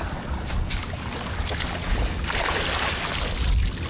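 Wind buffeting the microphone as a low, steady rumble, with a brief louder hiss about two and a half seconds in and a dull thump near the end.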